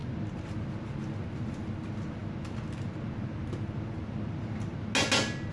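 Steady low background hum with a brief double clatter of kitchenware about two thirds of the way in.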